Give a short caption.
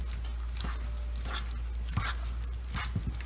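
Canned corn, cream cheese and onion being mixed in a stainless steel mixing bowl.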